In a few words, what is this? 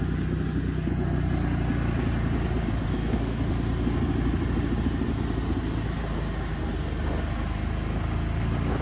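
ATV engine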